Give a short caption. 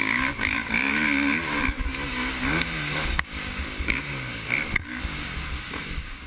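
Dirt bike engine being ridden hard, its revs rising and falling again and again as the rider works the throttle through the trail, with louder surges a few times along the way.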